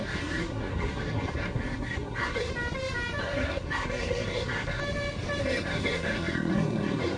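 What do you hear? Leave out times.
Bus telolet Basuri multi-trumpet air horn playing a continuous tune of quick, stepping notes over the low, steady running of the bus's diesel engine.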